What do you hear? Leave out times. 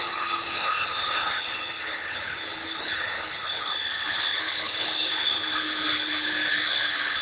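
Electric circular saw cutting through plywood: a steady loud blade-in-wood noise with the motor's tone sinking slowly as the cut goes on.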